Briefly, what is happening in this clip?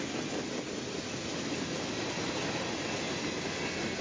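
Freight train cars rolling past at close range.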